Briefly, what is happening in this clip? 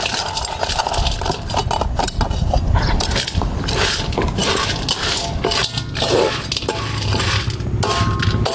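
Dry oil palm kernel shells being poured into a steel wok and stirred with a metal spatula: a dense, irregular rattling, clinking and scraping of hard shell pieces against metal as they are roasted over a high flame.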